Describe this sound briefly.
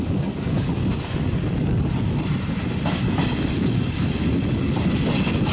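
Regional passenger train rolling out of a station, heard from an open window of one of its coaches: steady running noise with wheels clacking over rail joints and points.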